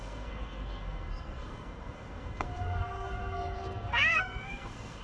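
Orange stray cat meowing once near the end, a short call that rises sharply and then falls. Just before it, from about halfway in, a steady tone lasts about a second and a half.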